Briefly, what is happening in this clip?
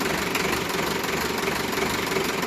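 Sonalika DI-750 III RX tractor's diesel engine running steadily.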